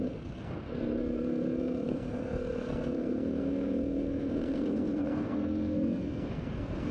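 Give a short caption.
Dirt bike engine under way on a dirt trail, heard from the bike carrying the camera: the revs rise and fall as the rider works the throttle, with several brief easings-off.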